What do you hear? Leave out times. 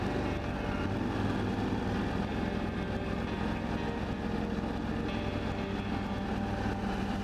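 KTM 1290 Super Adventure's V-twin engine running through an Akrapovic exhaust, heard from on board while riding. The engine note rises and falls gently with the throttle.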